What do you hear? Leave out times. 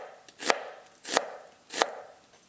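Chef's knife slicing a red onion on a plastic cutting board.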